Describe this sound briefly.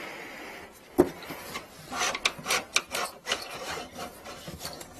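Yellow push cable of a drain inspection camera being fed by hand off its reel, rubbing and scraping through a cotton-gloved hand, with irregular clicks and scrapes.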